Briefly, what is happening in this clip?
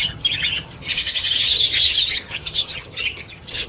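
A flock of budgerigars chirping and chattering continuously, many birds calling over one another, with occasional wing flaps.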